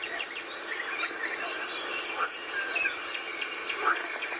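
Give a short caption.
A dense chorus of many birds singing at once: short chirps, trills and whistles overlapping.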